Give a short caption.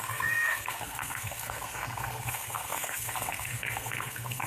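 Fish simmering in water in a metal pan, a faint steady crackle and popping of bubbles.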